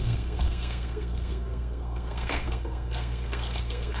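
Plastic shrink-wrap crinkling as it is torn off a cardboard trading-card hobby box and the box is handled. Two sharp clicks, about half a second and two and a half seconds in, over a steady low hum.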